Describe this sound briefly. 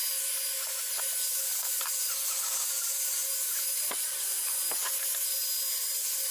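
Small electric angle grinder with a sanding disc running steadily as it sands a carved wood panel: a continuous high motor whine over the grinding hiss of disc on wood.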